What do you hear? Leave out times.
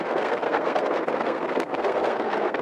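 Steady rush of wind and water on the open deck of a harbour cruise ship under way. The wind buffets the microphone.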